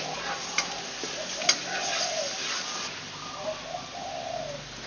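Minced garlic sizzling in hot oil in a wok as it is stir-fried, with a few sharp knocks of the utensil against the pan, the loudest right at the start.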